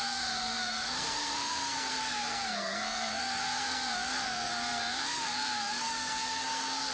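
FPV racing quadcopter's brushless motors whining loudly, heard from the drone's onboard camera. The buzz holds two pitches that waver up and down together as the throttle changes.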